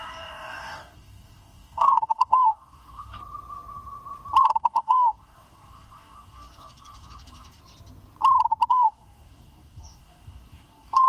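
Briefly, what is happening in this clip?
Crossbred zebra dove (perkutut) cooing close by in six short, loud phrases, each a quick double note.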